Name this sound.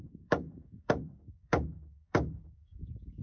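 hammer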